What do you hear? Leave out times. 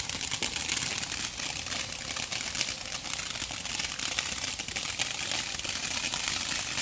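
Ground firework fountain spraying sparks with a dense hissing crackle.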